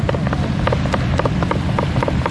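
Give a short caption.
Knife chopping on a cutting board.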